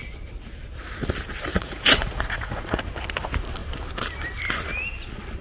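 Footsteps of a person walking outdoors, with birds chirping briefly a few times. A little under two seconds in there is one sharp crack, the loudest sound.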